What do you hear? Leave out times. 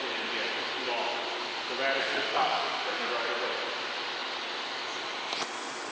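Brief, indistinct voices over a steady background hiss.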